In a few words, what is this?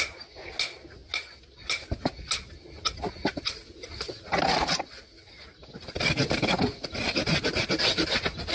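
hoof rasp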